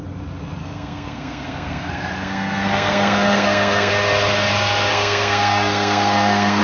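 Backpack leaf blower's two-stroke engine revving up about one and a half seconds in, then running steadily at high throttle with a constant rushing noise.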